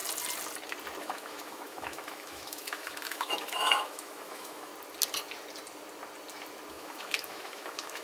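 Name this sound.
boiling soup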